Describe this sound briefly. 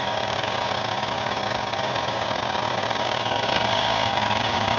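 A vehicle's engine runs steadily while it drives along a loose gravel track, with the noise of tyres rolling over the stones.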